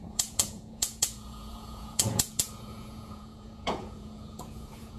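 Gas stove burner igniter clicking in short irregular runs, about nine sharp ticks in the first four seconds, as a burner is lit under a stovetop kettle.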